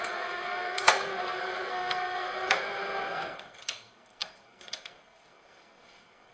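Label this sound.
can opener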